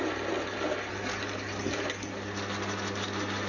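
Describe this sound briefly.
Metal lathe running while a 25 mm reduced-shank Deming drill bit in the tailstock chuck drills through 1020 steel.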